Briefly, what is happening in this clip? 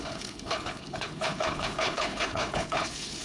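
Eggs and beef chorizo sizzling in a cast iron skillet on a Coleman propane camp stove while a spatula scrapes and stirs them.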